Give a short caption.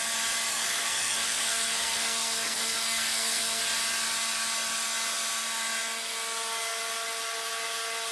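Black+Decker cordless leaf blower running steadily: an electric motor whine over a loud rush of air from the nozzle.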